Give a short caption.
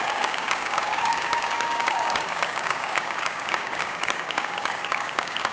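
Audience applauding in a hall, a dense clatter of many hands clapping.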